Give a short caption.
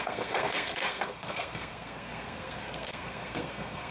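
A paper gift bag rustling and crinkling as a phone box is pulled out of it.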